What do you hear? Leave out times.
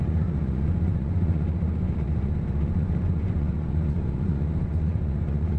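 Steady low rumble and hum of an intercity passenger train running at speed, heard from inside the coach.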